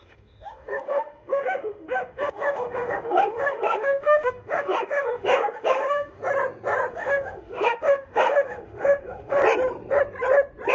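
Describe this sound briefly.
Many stray dogs in shelter pens barking and yipping together: a dense, continuous chorus of overlapping barks.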